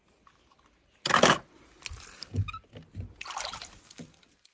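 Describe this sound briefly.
Water in a shallow plastic tub splashing and pouring off as a small die-cast toy car is dunked and lifted out, in two bouts.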